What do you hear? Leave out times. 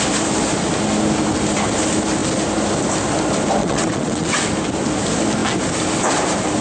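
Rotary-type garbage truck's packer running continuously with a steady hum, while bags of refuse tumble in the hopper with scattered knocks and rustles.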